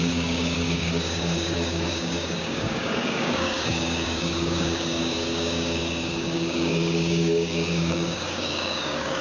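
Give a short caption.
Electric random orbital sander with dust extraction running steadily while sanding a wooden frame.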